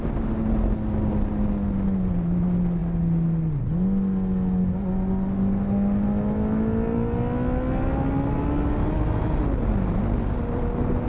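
Suzuki Hayabusa inline-four with a Racefit aftermarket exhaust running under way, heard from the rider's seat with wind noise beneath it. Its note sags and dips sharply about three seconds in, then rises steadily as the bike accelerates, dips sharply again about nine seconds in and settles.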